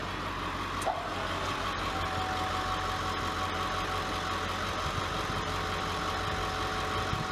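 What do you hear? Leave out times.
Ford 7.3-litre turbo-diesel V8 running steadily at idle.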